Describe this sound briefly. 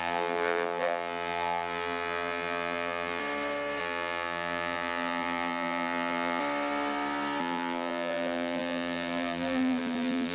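GH-Tec Challenge 2000 CNC wood copying lathe running, its cutters cutting into a turning wooden blank with a steady hissing cut noise.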